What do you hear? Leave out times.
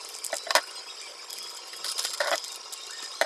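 Hands rummaging in a plastic bag of small insulated wire ferrules: the bag crinkles and the ferrules clink against each other in scattered short clicks.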